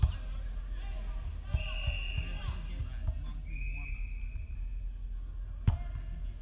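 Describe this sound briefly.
Volleyball rally on a hardwood gym court: several sharp slaps of the ball being hit.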